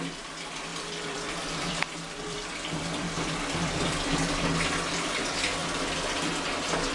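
Water running into the drum of a Singer SWM97108X top-load washing machine as it fills through its inlet valve: a steady rushing that grows gradually louder, with a low steady hum underneath.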